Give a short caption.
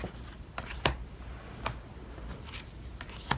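Tarot cards being slid off a stack and laid down one at a time: faint soft clicks and short papery swishes, several of each.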